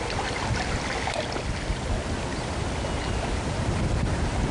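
Outdoor harbour ambience: a steady low rumble of wind and water lapping at the quay edge, with one sharp click about a second in.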